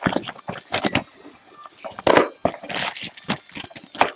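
Close handling noise of trading cards and their packaging: irregular clicks, taps and crinkles, with the sharpest knocks about two seconds in and again near the end.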